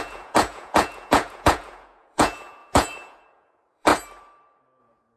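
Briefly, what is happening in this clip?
Ruger LCR eight-shot .22 LR revolver firing eight sharp shots, emptying the cylinder.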